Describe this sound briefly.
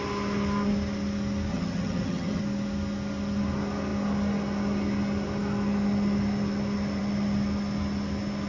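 SCM Record 120S CNC machining centre's 7.5 kW electric spindle running a router bit around the edge of a round panel.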